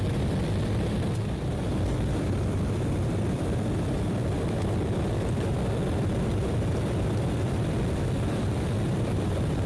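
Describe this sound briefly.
Jet airliner cabin noise heard from a window seat: a loud, steady rush of engines and airflow over a low hum.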